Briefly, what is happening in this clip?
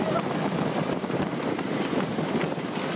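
Wooden roller coaster train running along its track, a steady rattling rumble mixed with wind buffeting the microphone.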